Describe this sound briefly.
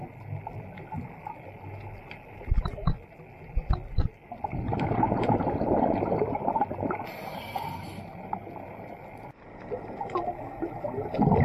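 Underwater scuba breathing through a regulator.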